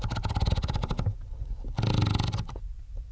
Sound effects > Vehicles
Ford 115 T350 - AC heat knob (rotating clicks)
SM57, Mono, 2003, 2025, Ford-Transit, Old, Tascam, Van, Ford, Single-mic-mono, 115, Vehicle, T350, August